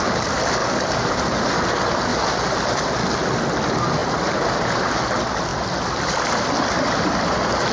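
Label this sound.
waves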